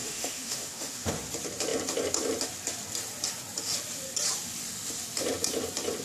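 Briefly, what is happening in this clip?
Green jackfruit curry sizzling in a pan as it is stirred with a metal spatula, which scrapes and taps against the pan at irregular intervals over a steady frying hiss.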